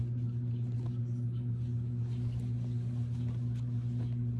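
A steady low hum throughout, with faint rustles and light ticks of cloth garments being unfolded and handled.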